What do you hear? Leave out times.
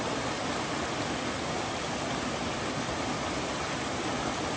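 Near quiet with faint bird calls.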